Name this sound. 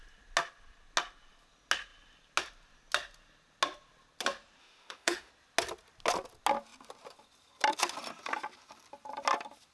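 machete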